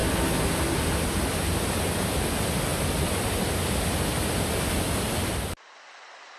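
Water rushing in a powerful jet from an outlet of the Caín dam on the Cares River and crashing into the gorge below, a loud, steady, even rush. It cuts off abruptly about five and a half seconds in, leaving only a faint steady hiss.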